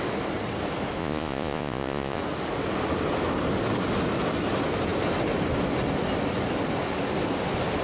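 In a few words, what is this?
sea waves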